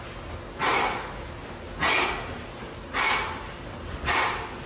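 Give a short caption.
A man's short, forceful exhalations, one with each rep of straight-leg toe-touch crunches.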